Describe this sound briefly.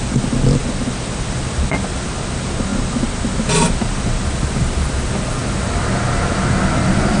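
Room tone through a webcam microphone: a steady hiss.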